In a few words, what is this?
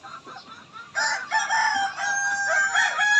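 rooster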